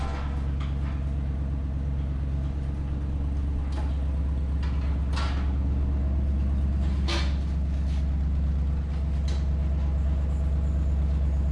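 Tow truck's engine running steadily at idle, a deep even hum. Three short sharp knocks stand out over it, the loudest a little past the middle.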